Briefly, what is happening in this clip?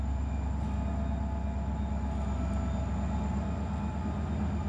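Two EMD Geep (GP-series) diesel locomotives running as they approach at the head of a freight train.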